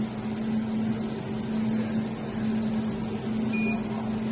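Jewelry laser welding machine running with a steady low hum, and a single short beep from its touchscreen control panel about three and a half seconds in as a button is pressed.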